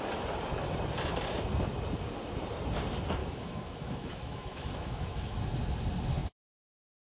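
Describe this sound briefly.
Narrow-gauge steam tank locomotive 99 6001 running light past at low speed: steam hissing and chuffing, with wheels clicking over the rail joints.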